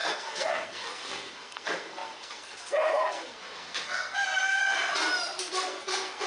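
A rooster crowing, with one long held note about two thirds of the way through, and shorter dog vocalisations around it.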